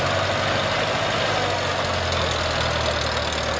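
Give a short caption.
Gas engine of a truck-mounted auger drilling rig running steadily, its pitch stepping up and down a few times as the rig's hydraulic mast is lowered.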